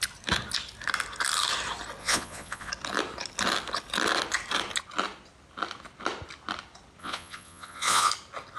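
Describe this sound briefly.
Close-up crunching and chewing of small crabs eaten whole, their shells cracking between the teeth with a crisp crunch. The crunching comes in bursts of rapid crackles with quieter chewing between.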